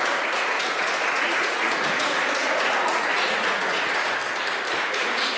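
Audience applauding loudly: a dense, steady mass of many hands clapping.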